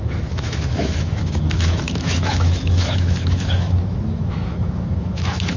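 Malinois and Bouvier puppies play-wrestling on grass: scuffling and rustling with many quick clicks and soft dog sounds, over a steady low hum.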